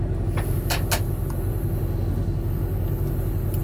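Steady low drone of the Kotte Garant Taurus 2803 self-propelled slurry tanker's engine and machinery, heard from inside its cab, with a steady hum over it and a few faint clicks.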